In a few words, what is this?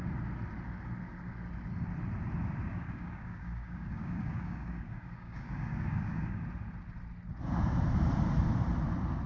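airship burner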